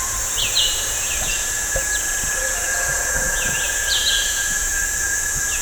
Cruz das Almas, BA, Brasil - Eucalipto Frente a Casa
Captação feita com base da disciplina de Som da Docente Marina Mapurunga, professora da Universidade Federal do Recôncavo da Bahia, Campus Centro de Artes Humanidades e Letras. Curso Cinema & Audiovisual. CAPTAÇÃO FOI FEITA COM UM PCM DR 50. Captação Feita em Frente a uma residencia comum localizada dentro do campus. EM CRUZ DAS ALMAS-BAHIA.
8 March 2014, 09:50